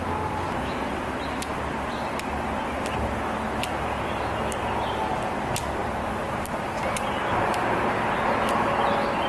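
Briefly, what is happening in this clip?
Steady low hum and hiss, with light sharp ticks scattered through it as a small paintbrush is flicked to splatter acrylic paint.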